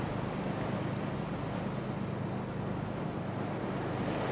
I recorded this ambiance on my last family trip to Mancura. I was alone on the beach with my recorder looking at the waning moon on the horizon. it was one of the most peaceful 4 and a half minutes of my life. it was also the last trip that my brother in law's father was able to make before losing his battle with cancer. I listen to this recording from time to time to remember that no matter how turbulent life might get you can always find peace and tranquility. RIP George Evans. We'll miss you